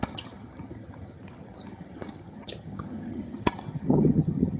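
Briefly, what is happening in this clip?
Tennis ball rally: sharp pops of the ball off racket strings and bouncing on the hard court.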